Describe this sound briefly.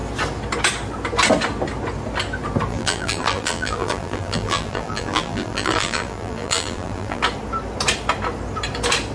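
Irregular light metal clicks and knocks from hand work with tools and parts at a heavy flywheel, a few sharper knocks standing out among them.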